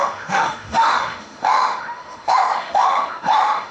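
A small long-haired dog barking, a run of about seven sharp barks at roughly two a second.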